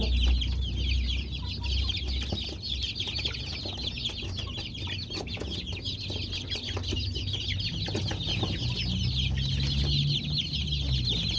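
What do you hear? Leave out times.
A flock of about forty young kampung chickens, five weeks old, peeping continuously, with many high-pitched cheeps overlapping into a steady chorus.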